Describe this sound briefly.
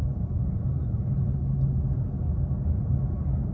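Low, steady engine rumble.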